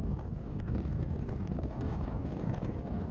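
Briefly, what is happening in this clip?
Dodge Challenger Scat Pack's 6.4-litre HEMI V8 running with its mufflers deleted, heard from inside the car while driving.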